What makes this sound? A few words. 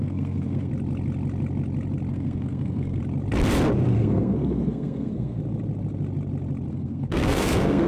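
car exhaust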